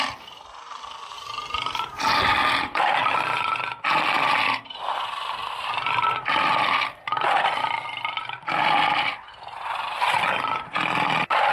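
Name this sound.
animal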